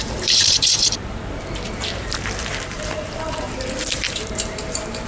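Plastic spray bottle spritzing liquid onto cupped hands with a short hiss about half a second in, then wet hands rubbing together with soft squishy sounds and a sharp click near the end.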